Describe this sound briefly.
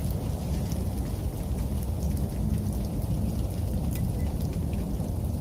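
Freezing rain falling steadily on a patio, with many small sharp ticks of drops striking hard surfaces over a low, even rumble.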